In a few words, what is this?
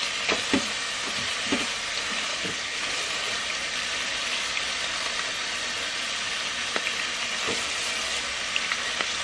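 knife chopping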